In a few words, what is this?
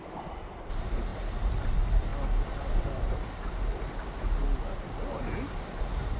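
river water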